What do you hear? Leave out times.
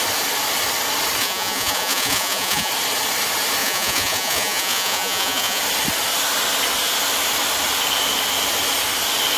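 Electric drill running continuously, spinning a twisted-wire tube brush against a rusty brake disc to scour off the rust and smooth the braking surface.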